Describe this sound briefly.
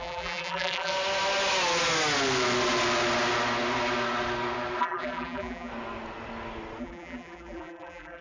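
A racing motorcycle passing at speed.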